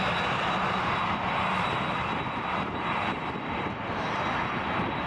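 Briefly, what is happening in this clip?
Jet airliner engines running with a steady, loud roar and a thin, steady high whine.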